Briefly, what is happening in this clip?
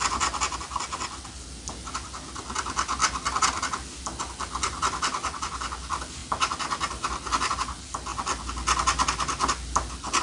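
A coin held on edge scratching the coating off a scratch-off lottery ticket in fast, rasping strokes.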